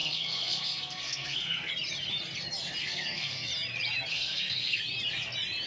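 Oriental magpie-robin (kacer) singing: a dense, unbroken stream of quick chirps and short whistles.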